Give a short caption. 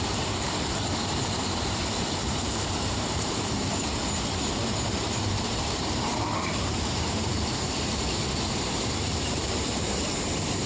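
Steady rushing roar of the swollen Sutlej river in spate.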